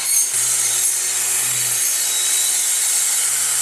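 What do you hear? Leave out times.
Tool work: rasping, sawing-like strokes over a steady low hum.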